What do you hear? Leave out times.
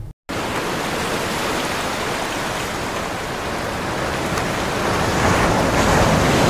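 Ocean surf washing onto a beach.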